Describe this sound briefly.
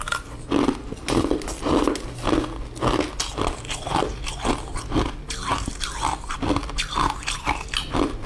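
Crushed white ice being bitten and chewed close to a clip-on microphone.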